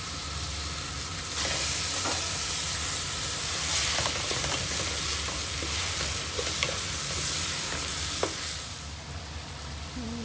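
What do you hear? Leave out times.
Diced onion, garlic and ginger sizzling in oil in a metal stock pot while being stirred with a wooden spoon. The sizzle swells and eases in long stretches.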